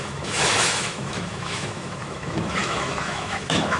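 A wooden spoon handled in a frying pan of tomato sauce: a soft swish about half a second in, then one sharp knock of the spoon against the pan near the end.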